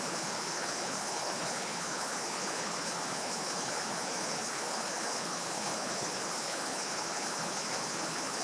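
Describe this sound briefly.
Small waterfall: white water pouring steadily down a narrow rock cascade, an even, unbroken rush.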